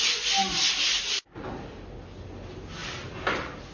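A painted wall being rubbed down by hand before repainting: quick, even rasping strokes, about five a second, that cut off abruptly about one and a half seconds in.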